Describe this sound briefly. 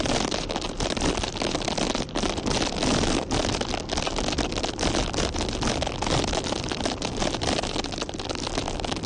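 Vehicle engine running while driving along a dirt track, mixed with heavy wind rumbling on the microphone.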